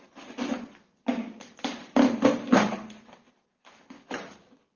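Cardboard shipping box being handled: hands rubbing and scraping against the cardboard and tape in a run of uneven scrapes, loudest in the middle and fading near the end.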